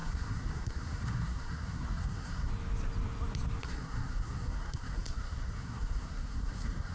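Wind rumbling on the microphone on an open field, with a faint steady hum and scattered sharp taps.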